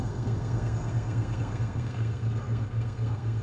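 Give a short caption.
A police car's engine running low and steady as the car rolls slowly closer, its hum growing gradually louder.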